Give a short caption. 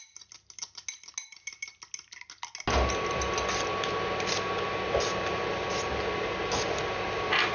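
A fork beating a duck egg in a glass bowl.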